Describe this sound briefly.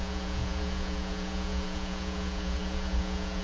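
Steady electrical hum with an even hiss, unchanging throughout: the background noise of a wildlife camera's audio line, with no bird calls standing out.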